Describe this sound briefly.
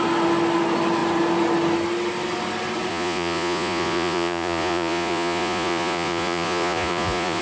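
Hoover Commercial C1417 dual-purpose upright vacuum cleaner running with a steady hum.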